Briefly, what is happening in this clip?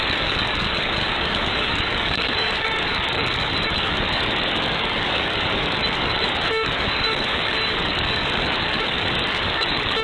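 Loud, steady static hiss from a degraded TV recording, with no speech in it and a few faint short blips scattered through it.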